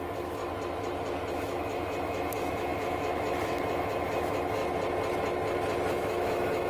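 EMD GP9 diesel locomotive running at low speed, its 16-cylinder two-stroke engine growing steadily louder as it approaches.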